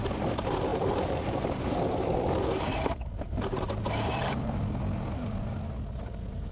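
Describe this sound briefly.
A Can-Am's engine running under load as it pushes a snowplow blade through snow on a paved street, with steady scraping and rattling from the blade and its homemade skid shoes.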